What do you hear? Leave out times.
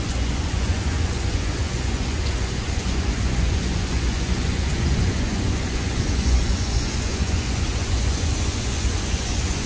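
Heavy rain falling on a wet asphalt road, a steady hiss of drops striking the puddled surface over a low rumble.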